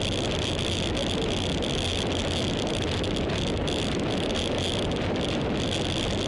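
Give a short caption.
Steady road and wind noise from a vehicle travelling along a paved road, with a low, even hum underneath and a constant high hiss, unchanging throughout.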